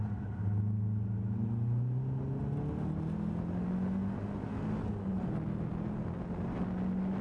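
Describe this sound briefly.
Caterham Seven race car's four-cylinder engine heard from the cockpit: its note falls as the car slows for a corner.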